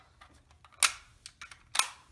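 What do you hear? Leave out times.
Notifier fire alarm pull station being reset by hand: a few sharp clicks and snaps.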